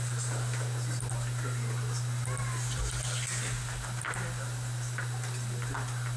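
Steady low electrical hum, with a few faint scattered clicks and knocks and a soft thump about two and a half seconds in.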